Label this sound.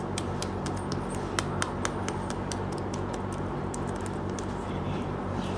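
plastic toy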